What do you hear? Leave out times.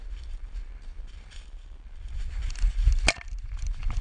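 A dog running hard through dry leaf litter, heard from a GoPro camera strapped to its back: a heavy jolting rumble with rustling footfalls.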